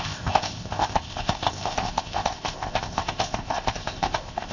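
A pair of harnessed draft horses pulling a carriage at a walk, their hooves clip-clopping on a paved road in an uneven run of several hoofbeats a second.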